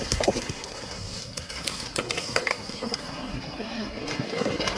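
Mountain bike rolling over a rock slab and rough dirt trail: tyres grinding over stone with scattered knocks and rattles from the bike as the wheels hit rocks, loudest about half a second in.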